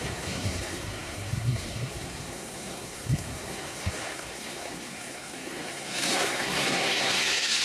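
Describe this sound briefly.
Sea surf.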